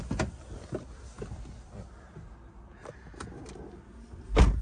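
Small knocks and rustles of someone settling into a car's driver's seat, then the Toyota GR Yaris's driver's door shutting with a heavy thump nearly four and a half seconds in.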